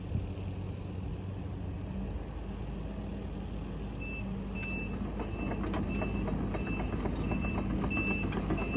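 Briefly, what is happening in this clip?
2019 Case CX130D excavator's diesel engine running steadily while the machine moves.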